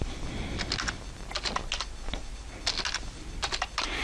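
Computer keyboard clicking: a dozen or so short keystrokes at irregular spacing as a line of code is copied and pasted repeatedly.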